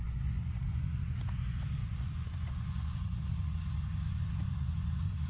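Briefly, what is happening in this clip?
An engine running steadily with a loud low hum.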